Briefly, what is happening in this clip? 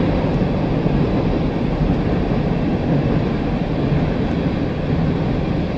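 Empty coal hopper cars of a freight train rolling past: a steady rumble and rattle of steel wheels on the rail.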